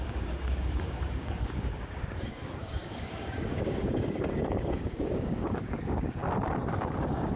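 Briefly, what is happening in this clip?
Wind rumbling on the camera microphone outdoors.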